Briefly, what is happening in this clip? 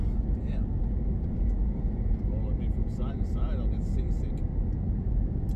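Steady engine and road rumble heard from inside a semi-truck's cab while driving, with occasional faint clicks and rattles.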